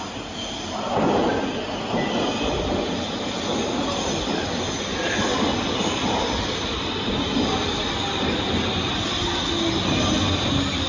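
Stockholm metro C30 train arriving at an underground platform. The rumble of wheels on rail jumps louder about one and a half seconds in, with a high wheel squeal. Near the end a whine falls in pitch as the train brakes to a stop.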